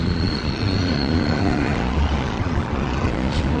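Steady city street traffic noise, with a faint thin high whine for the first couple of seconds.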